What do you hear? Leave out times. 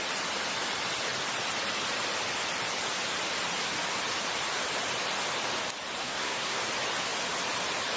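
Small rocky stream cascading over boulders and little falls, a loud, steady rush of white water.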